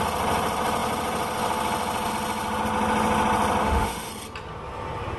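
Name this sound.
wood lathe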